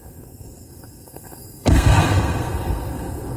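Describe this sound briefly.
5-inch aerial display shells.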